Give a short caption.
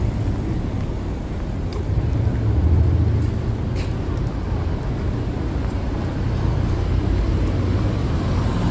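City street traffic: a steady low rumble of passing vehicles.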